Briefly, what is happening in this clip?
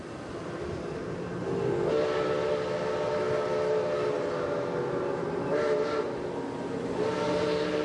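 Passenger cars rolling past with a steady wheel rumble and clatter.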